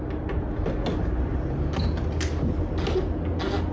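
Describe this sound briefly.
Fabric rubbing against the microphone, with scattered clicks and crackles of handling noise.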